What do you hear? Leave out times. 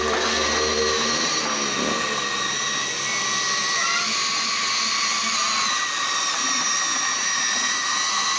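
Huina 1593 radio-controlled excavator's small electric motors whining steadily, in a drill-like way, as the toy excavator drives on its tracks and moves its arm.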